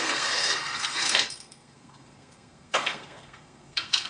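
Small metal Allen wrenches on a ring jingling and clinking together as they are handled, for about a second and a half, followed by a few sharp metal clicks.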